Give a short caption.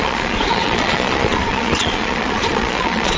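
Green june plum being bitten and chewed: scattered sharp crunches and clicks.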